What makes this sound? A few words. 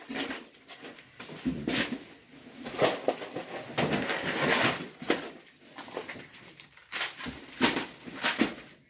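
packing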